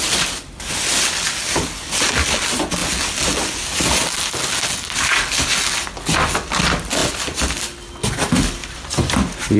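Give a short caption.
Plastic bubble wrap crinkling and rustling in irregular bursts as it is pressed down into a cardboard box.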